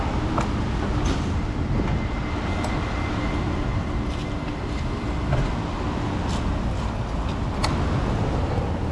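Wind rushing over the microphone of a moving bicycle, over steady street traffic, with a few small clicks.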